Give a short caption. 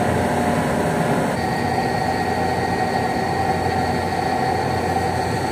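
Steady mechanical drone of a ship's machinery, with a low hum and a few fixed tones over a broad rush.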